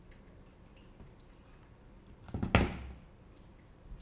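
A single loud thump about two and a half seconds in, with a short ringing tail, followed by a fainter low bump near the end.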